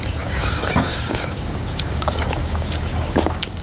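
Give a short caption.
Eating close to clip-on microphones: chewing, with metal spoons clicking and scraping against bowls again and again, over a steady low hum.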